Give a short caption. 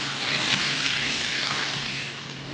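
Water hissing and splashing over a wool rug being washed, with a steady low hum underneath.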